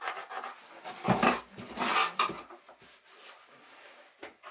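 Pencil and a metal spacer strip scraping, rubbing and tapping along a fibreglass surface as a cutting line is marked out. There are louder knocks and clatter about one and two seconds in, then quieter scratching.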